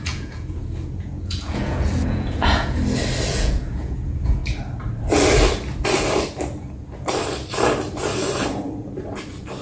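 Rice noodles (bún) being slurped from a bowl of broth and chewed close to the microphone: a run of irregular wet slurps with chewing in between.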